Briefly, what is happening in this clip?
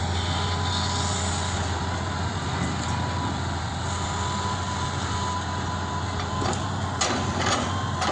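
Hitachi Zaxis 200 hydraulic excavator's diesel engine running steadily as it works its log grapple.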